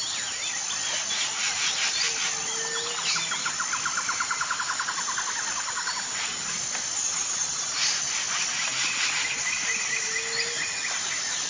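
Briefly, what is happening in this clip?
Outdoor nature ambience.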